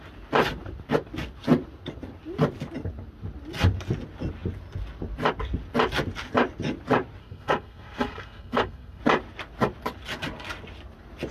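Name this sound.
knife cutting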